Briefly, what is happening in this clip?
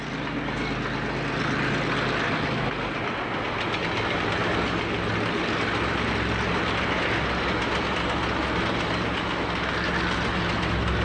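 A diesel locomotive hauling a train, its engine giving a low steady drone under the rumble of the wagons rolling on the rails.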